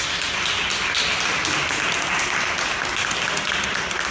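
Audience applauding: a dense patter of hand claps that starts all at once, with a few louder single claps standing out in the second half.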